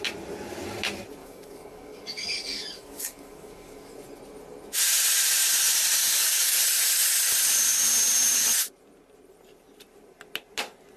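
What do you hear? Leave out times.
Small steel parts clicking and tapping as they are handled.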